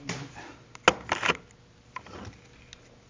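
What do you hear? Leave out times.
Handling noise: a few sharp clicks and knocks with brief rustling scrapes as the camera and objects are moved about on a wooden desk.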